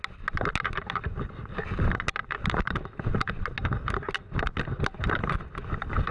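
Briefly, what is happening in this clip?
Skis scraping and skidding down a mogul run, a continuous rough hiss of snow with a low rumble. Many sharp clicks and knocks run through it.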